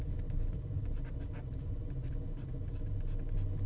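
Pen stylus scratching and tapping on a drawing tablet while lines are drawn: faint short ticks scattered through, over a steady low hum.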